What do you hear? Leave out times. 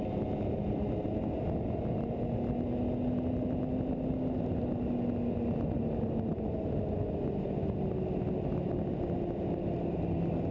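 Snowmobile engine running under way, over a steady rushing noise.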